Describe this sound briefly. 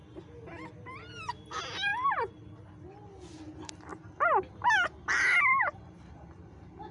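Newborn puppies crying while being handled.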